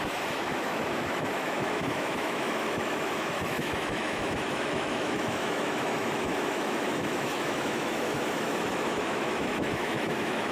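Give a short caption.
Steady rushing noise of a moving train heard from inside the carriage, its wheels running on the rails.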